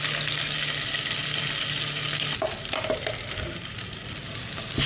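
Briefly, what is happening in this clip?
Rendang spice paste frying in oil in a stainless steel pot, sizzling.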